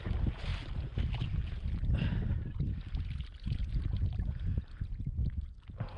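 Wind buffeting the microphone with a constant low rumble, over water splashing as someone wades through shallow water and lifts downed ducks out of it.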